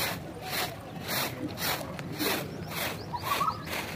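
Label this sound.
broom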